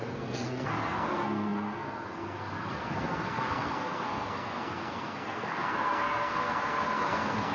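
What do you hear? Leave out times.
Road traffic noise: cars passing on a city street, the sound swelling and fading as vehicles go by.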